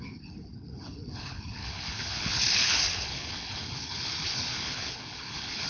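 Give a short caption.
Geyser erupting.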